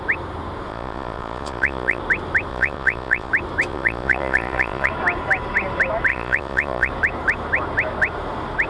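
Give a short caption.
Uniden R3 radar detector sounding its Ka-band (34.7 GHz) alert over road noise in the car cabin: a train of short rising chirps.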